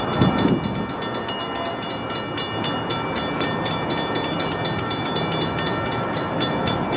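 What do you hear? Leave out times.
Railroad grade-crossing warning bell ringing in rapid, even strokes as the crossing gates come down.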